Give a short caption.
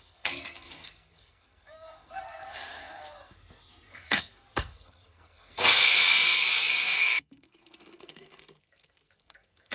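Steel vessels and utensils clinking and knocking during paste preparation.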